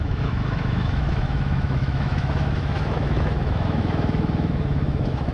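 Bajaj Pulsar NS160's single-cylinder engine running at a steady low speed as the motorcycle is ridden off-road.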